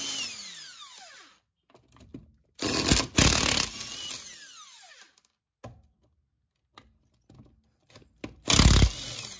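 Milwaukee cordless impact wrench hammering lug nuts off a car wheel in two short bursts, about three seconds in and near the end. Each burst trails off in a falling whine as the motor winds down, with a few light clicks in between.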